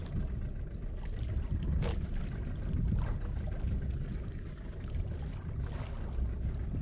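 Wind rumbling on the microphone over water noise on a fishing boat at sea, with a few light knocks scattered through it and one louder gust about two and a half seconds in.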